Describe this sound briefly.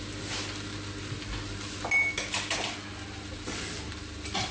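Kitchen crockery and cutlery clinking as they are handled.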